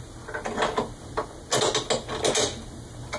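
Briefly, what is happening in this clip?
Hand assembly of a snow blower's handle: irregular bursts of clicks, rattles and scrapes as the metal handle tubes, bolts and plastic knobs are handled and fitted.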